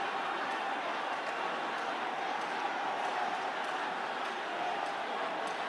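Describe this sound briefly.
A congregation praying aloud all at once, a dense mass of overlapping voices shouting the same prayer.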